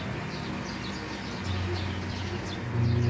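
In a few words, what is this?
hum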